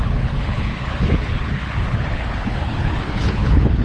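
Wind buffeting the microphone of a camera mounted on a moving bicycle, over a steady hiss of bicycle tyres rolling on wet pavement.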